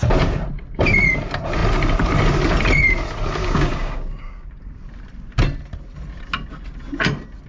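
Anchor windlass hauling in the chain for a few seconds, with two short squeals, as the anchor is drawn up into the bow roller. A few separate sharp knocks follow.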